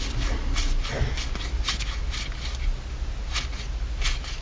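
A deck of plastic-coated car quartet cards being thumbed through by hand, one card after another, with irregular light flicks and clicks.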